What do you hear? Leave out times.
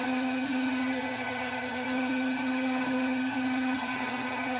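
CNC router carving inlay pockets into black walnut with a V-bit.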